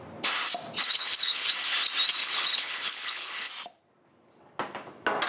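Compressed-air blow gun blasting chips out of a freshly tapped hole in the cast-iron carriage. A short blast comes first, then a long hissing blast of about three seconds with a thin whistle in it, then two short blasts near the end.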